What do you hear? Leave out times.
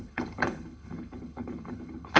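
A metal spoon stirring and scraping a wet clay paste inside a terracotta clay pot, knocking against the pot's sides.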